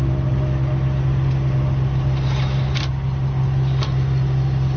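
Steady low drone of an idling truck engine. A few short sharp clicks sound over it about halfway through and near the end.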